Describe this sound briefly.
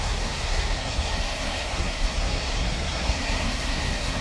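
Boeing 757's twin jet engines running at low power as the airliner rolls past and away along the ground: a steady jet hiss and whine that fades gradually as it recedes.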